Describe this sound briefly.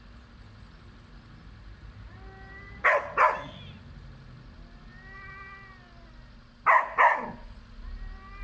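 Domestic cats caterwauling in a standoff: long, wavering yowls that rise and fall in pitch and come more often as it goes on. Three short, sharp, loud bursts break in during the first two-thirds.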